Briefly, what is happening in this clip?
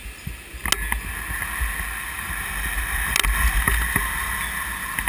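Low wind and road rumble on a handlebar-mounted camera on a moving bicycle, with about six sharp knocks as the mount jolts.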